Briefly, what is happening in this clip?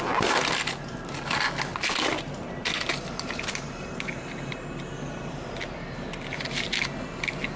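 A clear plastic candy tub and its wrapped contents being handled: crackling and crinkling of plastic, with sharp clicks.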